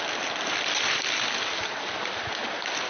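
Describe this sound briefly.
A phone's package being opened by hand: irregular sharp clicks and short rustles of packaging over a steady background hiss.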